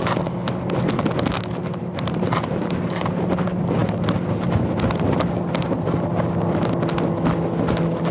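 Irregular clicks and knocks, like steps and handling on loose rocks, over a steady low hum.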